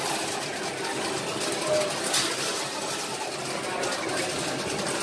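Coin pusher arcade machine over a steady din of arcade noise, with sharp metal coin clinks, one at the start and another about two seconds in.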